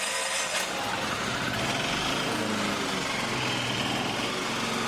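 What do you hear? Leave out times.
Yamaha EF3000iSEB inverter generator's single-cylinder four-stroke engine running.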